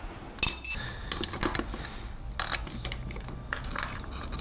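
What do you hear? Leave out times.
Small metal parts and tools clinking and knocking as they are handled and fitted together.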